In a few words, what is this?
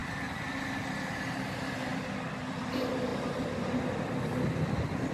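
traffic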